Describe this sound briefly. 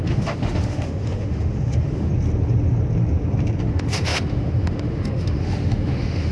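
Steady low rumble of a car's engine and tyres, heard from inside the cabin while driving slowly on a paved road, with a few faint ticks.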